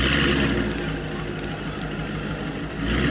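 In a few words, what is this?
car engine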